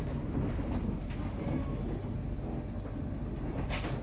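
Steady low rumble of a passenger train coach running on the rails, heard from inside the carriage, with a short click about four seconds in.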